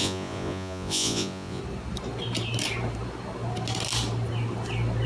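Fillet knife scraping and slicing along a trevally's backbone on a plastic cutting board: a few short scratchy strokes about a second apart, the loudest about four seconds in. A low steady hum comes in about halfway.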